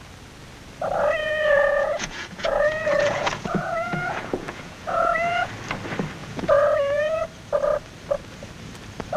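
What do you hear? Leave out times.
A cat meowing over and over, in runs of short rising-and-falling meows separated by brief pauses.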